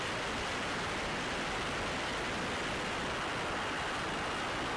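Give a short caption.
Supercharged 572 cubic-inch Sainty quad-cam big-block engine of a ski boat running hard through open exhaust pipes, heard from on board so loud that the recording is overloaded into a steady distorted rush.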